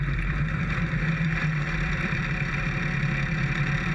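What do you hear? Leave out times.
A dirt-track race car's engine heard from inside the cockpit, running at a steady pitch with wind and chassis noise.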